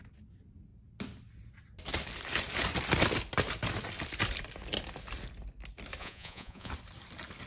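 Aluminium foil wrap being opened by hand, crinkling and crackling for about six seconds before cutting off suddenly near the end.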